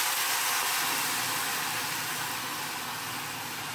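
Freshly poured blended tomato, onion and garlic salsa sizzling in hot oil in a frying pan: a steady hiss that slowly dies down.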